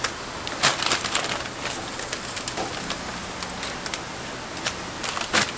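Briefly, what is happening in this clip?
A large plastic bag of frozen dumplings being cut open with scissors and handled.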